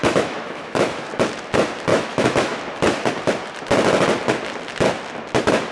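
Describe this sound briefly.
Fireworks display.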